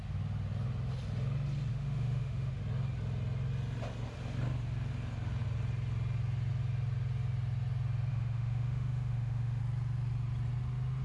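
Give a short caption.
Off-road vehicle engines running as an ATV and a side-by-side UTV drive through a shallow river.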